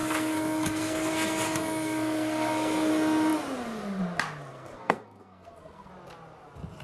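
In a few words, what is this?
electric motor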